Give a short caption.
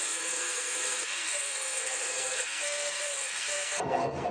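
Angle grinder grinding the steel of a forged hatchet head, its pitch dipping again and again as the disc is pressed into the metal.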